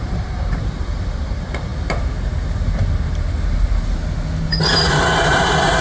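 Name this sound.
steam locomotive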